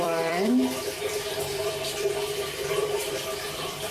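A woman's voice for under a second at the start, its pitch rising at the end, then a faint steady background of low hum and hiss.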